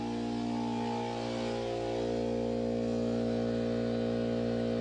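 Ridgid portable air compressor running, a steady hum and hiss from its motor and pump as it works to build the tank back up while air is being drawn off to blow out the sprinkler lines. The tank pressure is low.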